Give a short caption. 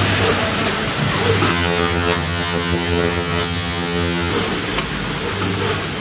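14-head linear weigher with V-shaped vibratory feed pans running.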